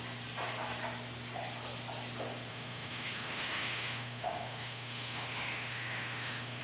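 Overhead shower spraying steadily onto a person and the tiled floor, with a steady low hum underneath and a few small splashes near the end.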